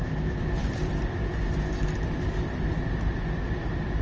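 Clear plastic wrap rustling and crinkling as it is peeled off a car's door and side mirror, over a steady background hum.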